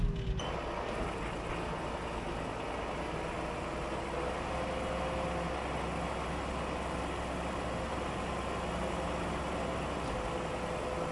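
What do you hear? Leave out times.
John Deere tractor engine running under load, heard from inside the cab as it pulls a feed mixer wagon: a heavy low rumble with knocks and rattles.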